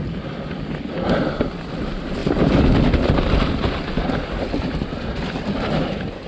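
Mountain bike descending a dirt forest trail: tyres rolling over dirt and roots and the bike clattering over bumps, with wind rushing over the microphone. It gets louder and rougher about three seconds in.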